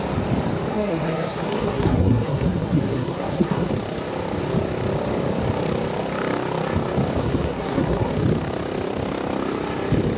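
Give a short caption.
Airbus H145 twin-turbine helicopter hovering low and settling onto its skids: uneven chopping of the main rotor over a steady high whine from the turbines and the Fenestron tail fan.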